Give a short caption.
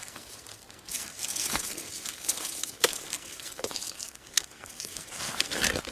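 Shallow marsh water sloshing, trickling and splashing in irregular bursts as gloved hands work down in it at a trap holding a caught otter.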